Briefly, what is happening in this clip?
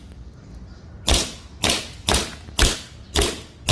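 Army Armament R18 Glock 18C replica, a green gas blowback airsoft pistol, firing shot after shot.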